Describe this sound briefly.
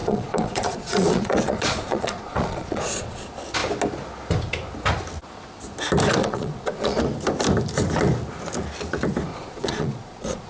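PEX water tubing being handled and fed through wooden ceiling joists: irregular rubbing and knocking of plastic pipe against wood.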